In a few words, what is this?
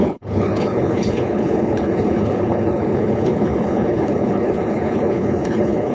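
boiling water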